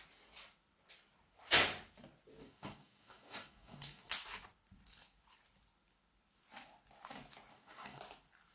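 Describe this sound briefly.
Crunchy slime being worked by hand.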